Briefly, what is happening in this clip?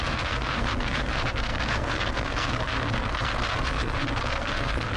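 Steady road and wind noise of a car driving at freeway speed.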